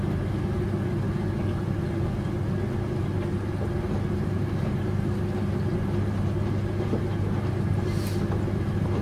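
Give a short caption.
Front-loading washing machines running a quick wash, drums tumbling wet laundry with a steady motor hum and a few short clicks of items knocking against the drum.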